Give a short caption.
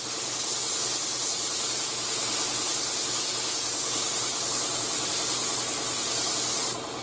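Paint spray gun spraying clear coat.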